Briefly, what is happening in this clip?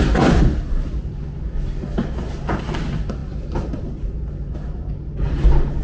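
Cardboard shipping box being torn open by hand: a run of loud, irregular ripping, scraping and knocking noises.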